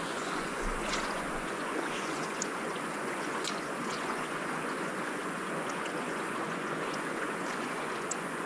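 Colorado River flowing: a faint, steady rushing, with a few light clicks.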